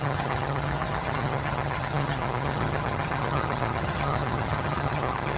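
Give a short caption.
Dump truck engine running steadily while gravel pours out of its raised tipper bed, a continuous rumble with a grainy rattle of stones.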